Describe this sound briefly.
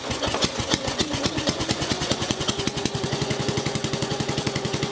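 Old Sturmey-Archer dry-sump engine from a Howard Junior rotary tiller running hot and loud.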